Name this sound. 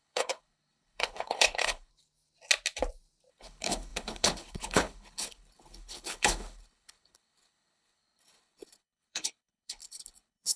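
scrubbing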